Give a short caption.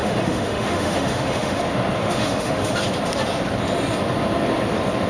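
Keihan limited express train running, heard from inside the cab: a steady rumble of wheels on rails.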